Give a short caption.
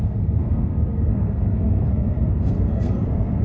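New York City subway D train approaching through the tunnel toward the station.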